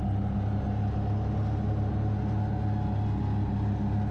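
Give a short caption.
A New Holland front-deck riding mower's engine runs steadily under mowing load.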